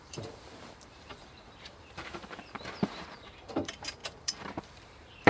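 Clicks, rattles and knocks of a wire-mesh aviary door and its metal frame being handled, scattered irregularly, with the loudest double knock near the end.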